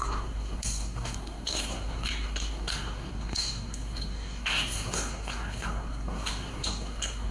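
A person biting and chewing a whole cooked octopus with an ink-filled head: irregular short wet mouth clicks and smacks, a few louder ones about a second apart.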